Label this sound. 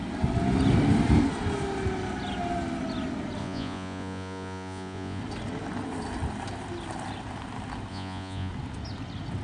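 forklift engine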